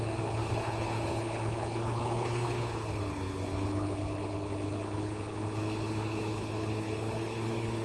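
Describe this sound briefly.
Backpack two-stroke mist-blower engine running steadily at high speed, blowing fish feed out through a long plastic pipe.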